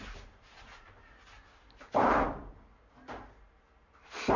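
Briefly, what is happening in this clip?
Sheet-metal ceiling panel of a school bus being pulled loose.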